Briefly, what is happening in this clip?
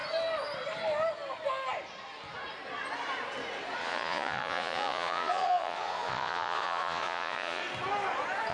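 A basketball being dribbled and bouncing on a hardwood gym floor during play, over the steady chatter and calls of a crowd of spectators echoing in a large gym.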